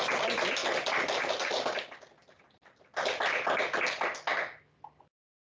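Audience applauding: a burst of clapping that fades out after about two seconds, a second burst of clapping about a second later, then the sound cuts to dead silence.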